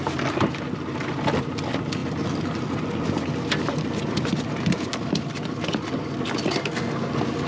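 Small boat's outboard motor idling steadily, with scattered sharp clicks and drips of water.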